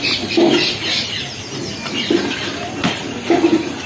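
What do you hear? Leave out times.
Garden greens being picked by hand: foliage rustling.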